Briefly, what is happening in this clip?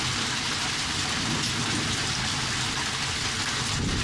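Hailstorm: heavy rain mixed with hail pelting a garden, a steady dense hiss full of sharp ticks of single stones striking.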